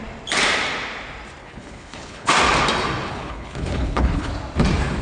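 Badminton rally: two sharp racket-on-shuttlecock smacks about two seconds apart, each echoing in a large gymnasium, followed by a run of dull thuds of players' footsteps on the wooden court floor.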